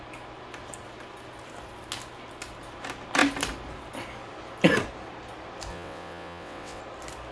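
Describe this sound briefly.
Scattered clicks and small cracks of a steamed Dungeness crab's shell being broken and picked apart by hand.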